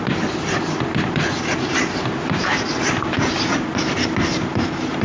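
Chalk writing on a chalkboard: faint scratching of the chalk stick, with sharp irregular taps as strokes begin on the board.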